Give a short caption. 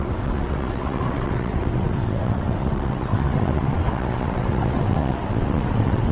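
Wind rumbling steadily over the microphone of a body-mounted camera on a moving mountain bike, mixed with the bike's rolling noise.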